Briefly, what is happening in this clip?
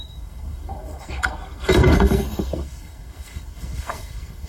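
SAKI Turkish coffee maker beeping.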